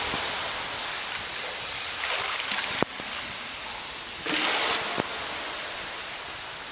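Steady wash of water noise in an indoor swimming pool, with three sharp clicks spread through it and a brief louder hiss a little past the middle.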